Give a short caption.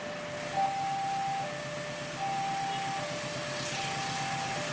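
A level-crossing warning signal sounds as an alternating two-tone alarm, fading as a diesel locomotive approaches.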